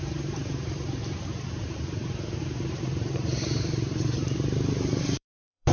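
An engine running steadily at idle, a low even hum. The sound cuts out completely for about half a second near the end and comes back louder.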